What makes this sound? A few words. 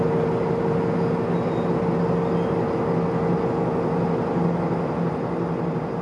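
boat engine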